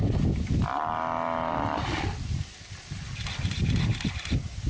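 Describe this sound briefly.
Cape buffalo bellowing in distress while pinned down and eaten alive by lions.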